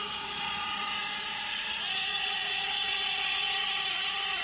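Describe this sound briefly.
Whine of the small electric motor on a homemade RC model boat, driven by parts from an old RC airplane. The pitch steps up and down several times as the throttle is opened and eased off while the boat runs on the water.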